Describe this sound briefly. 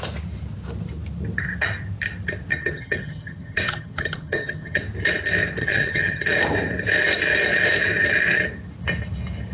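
Small metal handle parts clinking and tapping against a tempered glass pot lid while the lid handle is fitted and fastened. The clinks come in bursts.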